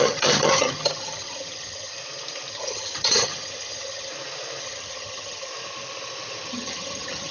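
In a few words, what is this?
ladle stirring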